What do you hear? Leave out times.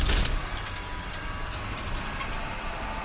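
Passenger bus running, heard from inside the cabin.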